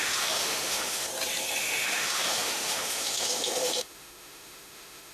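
Handheld shower head spraying water over a person's head and body, splashing and spattering, then cutting off abruptly about four seconds in.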